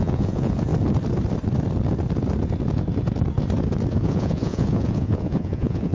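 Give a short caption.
Wind rushing over the microphone on a riding Honda Gold Wing motorcycle, with the motorcycle's engine and road noise as a steady low rumble underneath.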